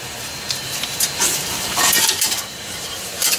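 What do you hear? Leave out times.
Metal tools and car parts clinking and tapping in irregular clicks as hands work on the front suspension and brake hardware.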